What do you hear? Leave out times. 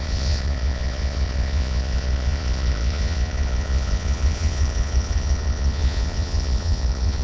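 NSWGR 48 class diesel-electric locomotive's six-cylinder Alco engine running under load while shunting steam locomotives, a loud, fast, even low beat.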